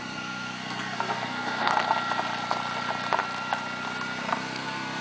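A riding lawn mower's small engine running steadily, with a thin whine over it, and irregular knocks and clatter as it tows a homemade wheeled seat rig over gravel.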